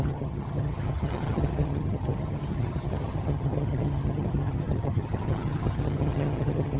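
Wind buffeting the microphone, with sea waves washing against rocks beneath it.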